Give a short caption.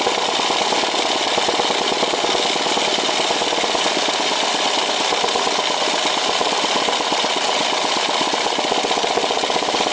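Sewing machine running fast, its needle stitching free-motion embroidery through fabric held in a hoop.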